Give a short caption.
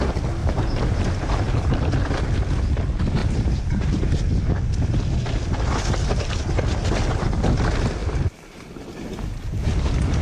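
Mountain bike riding a dirt singletrack: wind rushing over the camera's microphone, with tyres on the dirt and the bike rattling over bumps.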